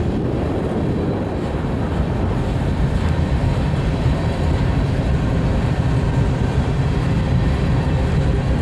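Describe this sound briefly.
Freight train of covered hopper cars rolling past on the rails: a steady, unbroken rumble of steel wheels on track.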